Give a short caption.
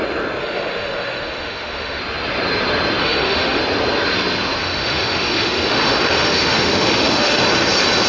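Boeing 747-400's four General Electric CF6-80C2 turbofan engines on final approach, the airliner passing low overhead with landing gear down.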